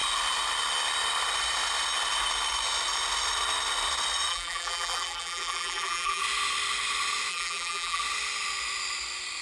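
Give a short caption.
Bosch angle grinder with a 10-inch turbo blade cutting into stone, running with a loud, steady whine.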